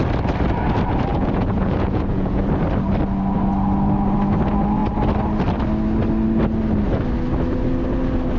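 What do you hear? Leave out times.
Honda Civic Type R FK8's 2.0-litre turbocharged four-cylinder engine under load on track. Its pitch climbs slowly and falls back sharply several times, over loud road and wind noise.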